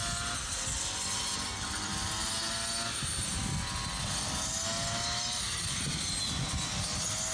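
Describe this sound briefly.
Two-stroke brush cutter used to cut rice stalks, its engine revving up and down over and over as the operator sweeps through the crop.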